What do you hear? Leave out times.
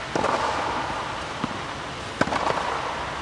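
Tennis ball struck by rackets in a rally.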